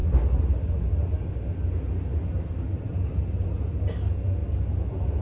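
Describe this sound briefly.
Interior noise of an MTR C-train electric metro train in motion.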